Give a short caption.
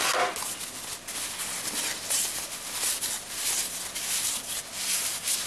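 A stack of cardstock journaling cards handled and flipped through by hand: papery rustling and light clicks as the cards slide against each other.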